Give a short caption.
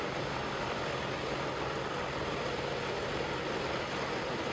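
Class 31 diesel locomotive's English Electric 12SVT engine working hard under full power, with wheel and rail noise, heard from the train in a tunnel.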